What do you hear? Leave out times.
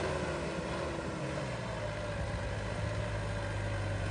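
Diesel tractor engine working under load as it pulls a mouldboard plough through pasture soil. It grows louder as the tractor comes close.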